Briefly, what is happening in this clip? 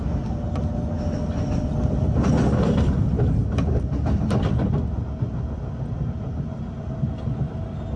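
Kawasaki C151 MRT train running, heard from inside the car: a steady low rumble of wheels on track.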